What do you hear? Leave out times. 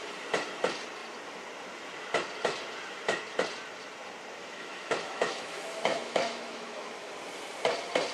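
A Keisei AE-series Skyliner electric train running along the platform track.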